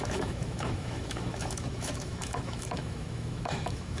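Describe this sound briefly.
A socket ratchet clicking in short runs and metal tools clinking against a chainsaw's cylinder as its decompression valve is turned.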